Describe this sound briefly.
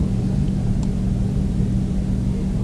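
Steady low electrical hum with a faint rumble under it, the background noise of the recording.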